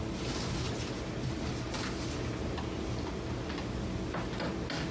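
Small model-kit parts handled on a tabletop: a few light, irregular clicks and taps over quiet room tone, with several sharper ones close together near the end.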